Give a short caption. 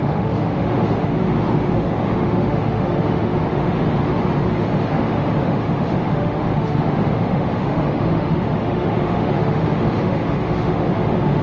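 Scania P410 car-carrier truck under way at a steady pace: an even diesel engine drone mixed with tyre and road noise, with faint steady tones fading in and out.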